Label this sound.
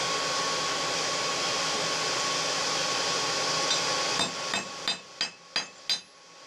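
hammer and anvil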